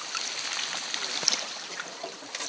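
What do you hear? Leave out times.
Canoe paddling on calm water: irregular paddle strokes and water sloshing and lapping against a canoe hull.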